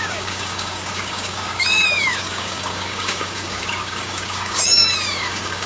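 A four-week-old Persian kitten mewing: three short, high cries, each rising then falling in pitch, one at the start, one about two seconds in and one about five seconds in, over a faint steady hum.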